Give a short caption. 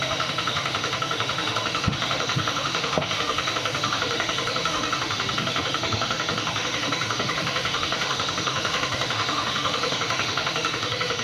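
Small motor of a homemade mini water pump running steadily with an even, fast buzz.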